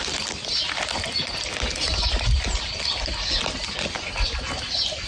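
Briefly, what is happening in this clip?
A cat chewing a raw fish head, making faint, irregular crunching clicks.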